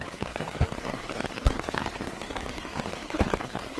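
Old-film crackle effect: a steady hiss dotted with irregular clicks and pops, starting a fraction of a second in after a moment of silence.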